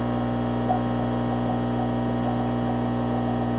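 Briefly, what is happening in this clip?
Aquarium air pump humming steadily, a constant low mains-frequency buzz with no change.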